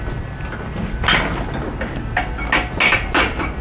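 A few sharp knocks and clinks of hard objects, the loudest about a second in, then several more in quick, irregular succession in the second half.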